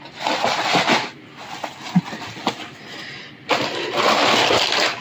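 Clear plastic bags around plush toys crinkling and rustling as the toys are handled in a cardboard box. A short burst comes about half a second in, a few faint ticks follow, and a louder, continuous crinkling starts about three and a half seconds in.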